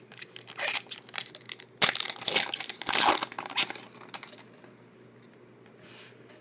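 Plastic trading-card pack wrapper crinkling as it is opened and handled: a run of crackly bursts from about half a second to four seconds in, loudest between two and three and a half seconds.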